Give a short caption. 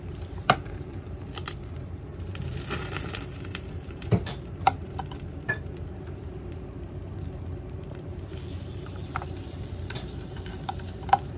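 Portable gas burner running with a steady low roar under a metal hot sandwich maker full of breaded shrimp frying in oil, while the maker is handled and flipped with scattered sharp metal clacks and knocks. A fine hiss of frying oil comes up in the latter part.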